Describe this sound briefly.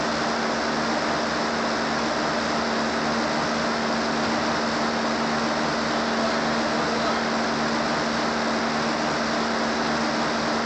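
Motorized skating treadmill running steadily: a constant motor hum at one pitch under a loud, even hiss from the moving belt.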